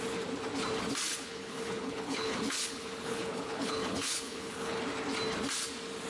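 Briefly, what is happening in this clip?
Horizontal roll-film pouch-forming and sealing machine with zipper running in its cycle.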